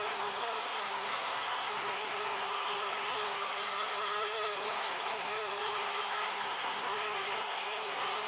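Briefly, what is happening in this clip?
A CNC router's spindle running at high speed with a steady high whine as its bit cuts MDF, under the steady rush of a vacuum drawing the dust off through a dust shoe.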